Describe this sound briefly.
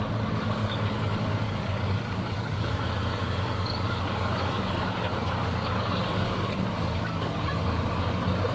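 Diesel engines of heavy earthmoving machinery (a bulldozer and dump trucks) running steadily, their pitch shifting a little now and then.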